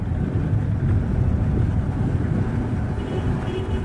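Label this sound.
truck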